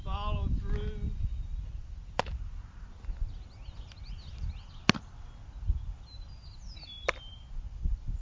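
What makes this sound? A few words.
baseball glove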